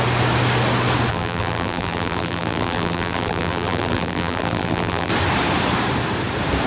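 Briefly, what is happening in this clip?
Ocean surf breaking and washing up a sandy beach below rocky cliffs, a steady rushing wash.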